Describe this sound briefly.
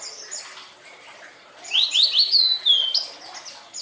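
Tledekan songbird singing.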